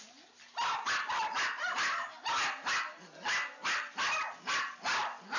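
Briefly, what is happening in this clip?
Dog barking over and over.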